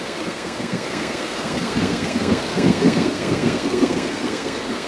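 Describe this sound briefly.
Heavy thunderstorm rain hissing steadily.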